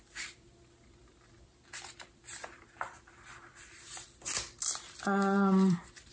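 Sticker sheets and paper being handled on a table: light rustles and soft taps, with one sharper tap a little before the end. A short hummed 'mm' from a voice comes about two-thirds of the way through.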